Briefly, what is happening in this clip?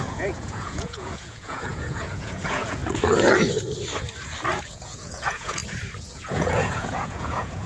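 Irish wolfhounds vocalizing as they chase each other in play, with occasional barks.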